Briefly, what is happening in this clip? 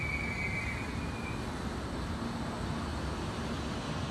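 Stadler ABe 4/12 metre-gauge electric multiple unit running in.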